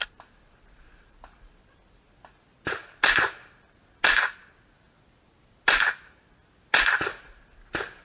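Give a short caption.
Pistol-caliber carbine firing at a shooting stage.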